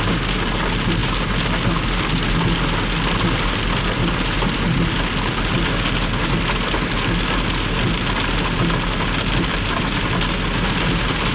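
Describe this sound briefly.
Heavy rain pouring steadily during a flash flood, with a constant low rumble underneath.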